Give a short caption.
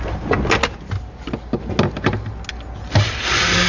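Cordless power driver backing out Phillips head screws.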